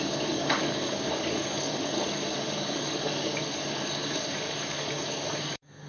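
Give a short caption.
Kitchen tap running steadily into a sink while rice is rinsed, with a faint steady hum under it.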